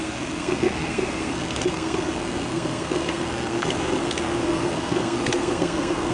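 A handful of sharp, separate computer mouse clicks over a steady low background hum.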